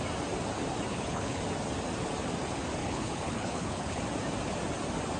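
A swollen mountain stream rushing over boulders: a loud, steady, unbroken rush of whitewater.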